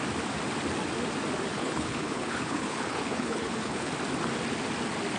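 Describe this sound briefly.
Water rushing steadily over a small rocky river cascade.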